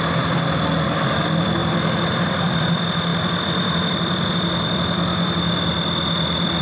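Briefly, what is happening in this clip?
Engine of a tandem steel-drum road roller running steadily at close range, with a constant high whine over its low drone.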